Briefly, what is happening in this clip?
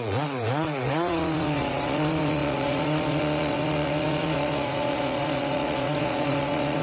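Stihl MS 462 single-cylinder two-stroke chainsaw with a 25-inch bar running at full throttle, sawing lengthwise down through a bone-dry Manchurian walnut log. The engine note wavers and sags in stretches as the chain loads up in the cut, most of all in the later part.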